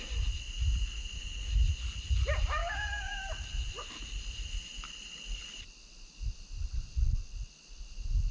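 Steady high-pitched drone of night insects, with irregular low thumps and rumbling from handling on the boat. About two and a half seconds in comes a short pitched call that rises and then holds for about a second.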